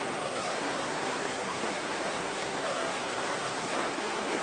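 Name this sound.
creek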